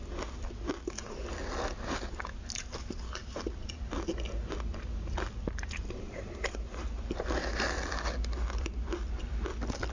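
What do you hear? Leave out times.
Shaved ice mixed with milk powder being bitten and chewed, with dense, irregular crunching that goes on throughout.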